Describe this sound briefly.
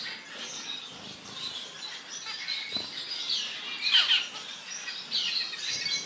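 Aviary finches, zebra finches among them, chirping constantly with many short, high calls overlapping one another.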